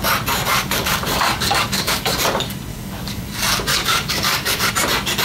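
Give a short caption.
Scissors snipping through construction paper as it is cut into thin strips.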